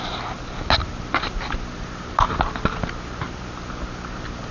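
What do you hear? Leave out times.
A young tame jackdaw pecking and tapping at gear on a wooden bench.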